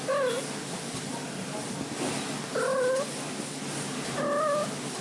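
A domestic cat gives three short meows, spread over a few seconds, while its belly is rubbed.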